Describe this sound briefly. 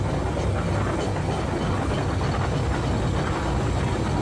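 1912 Buffalo Pitts steam traction engine driving past.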